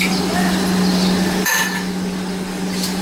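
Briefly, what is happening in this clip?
A steady low hum runs throughout.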